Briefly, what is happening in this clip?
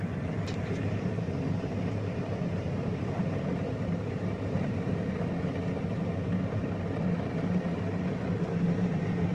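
A watercraft engine running steadily at high power as it drives the flyboard, a continuous drone with the rush of churned water.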